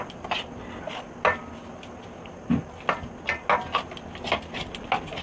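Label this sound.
spoon and bowl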